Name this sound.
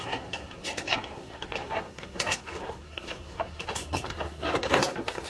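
plastic bag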